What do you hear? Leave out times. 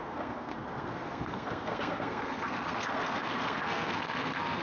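A BMW M240i coupé rolling slowly up to the camera over loose gravel, its tyres crunching and crackling on the stones, getting louder as it nears and pulls up.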